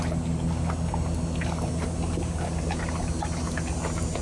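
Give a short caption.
An American bully dog chewing and crunching a raw chicken leg quarter, bones and all, with short repeated clicks and crunches. A steady low hum runs underneath.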